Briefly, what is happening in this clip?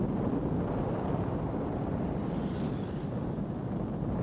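Wind buffeting the microphone of a camera on a bicycle moving at about 30 km/h: a loud, steady low rumble.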